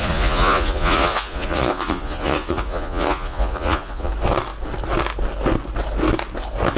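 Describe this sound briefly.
Close-miked crunching of chunks of blue-and-white ice, bitten and chewed, with many crisp cracks in quick succession.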